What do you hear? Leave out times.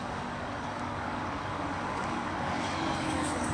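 Vehicle engine idling against a steady traffic hum.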